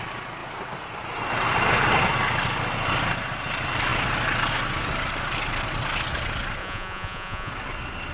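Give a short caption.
CC 201 diesel-electric locomotive hauling freight wagons passing close by, its diesel engine rumbling and wheels running on the rails.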